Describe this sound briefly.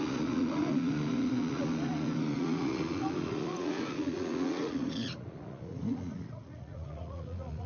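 Drag-racing car engines running at a drag strip with crowd voices.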